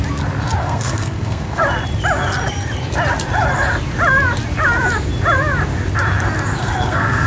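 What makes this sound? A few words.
puppy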